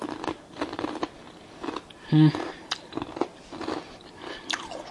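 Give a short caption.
A person biting and chewing crunchy rolled corn tortilla chips (Takis Buckin' Ranch).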